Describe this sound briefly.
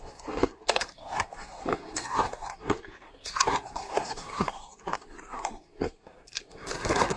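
Close-up crunching of someone biting into and chewing a frosty block of layered pink-and-white ice: dense crackling crunches throughout, with a few louder, longer bites among them.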